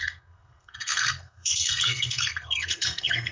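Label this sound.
budgerigar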